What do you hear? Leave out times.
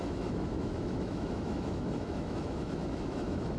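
Category 4 hurricane-force wind and driving rain blowing against a vehicle, heard from inside the cabin: a loud, steady rush of noise with no let-up.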